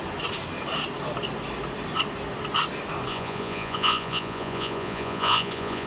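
Vegetable peeler scraping the skin off a potato in short strokes, about two a second and unevenly spaced.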